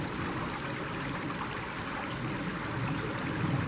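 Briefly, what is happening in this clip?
Woodland creek flowing steadily, a continuous rush of running water, with a few short, faint high bird calls scattered through it.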